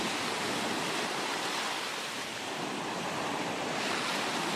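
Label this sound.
sea waves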